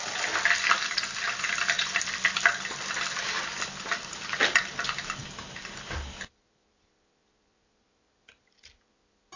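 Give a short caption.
Breaded pork cutlet (tonkatsu) deep-frying in oil in a frying pan.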